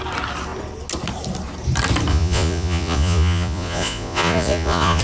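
Fingerboard clacking on a laminate tabletop: several sharp clicks, spaced about a second apart, of the board's tail popping and its wheels landing.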